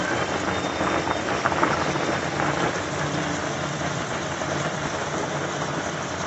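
Stew chicken simmering in gravy in a frying pan: a steady bubbling, crackling hiss, with a few louder pops about one and a half to two seconds in.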